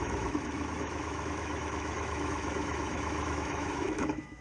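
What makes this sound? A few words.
motorcycle engine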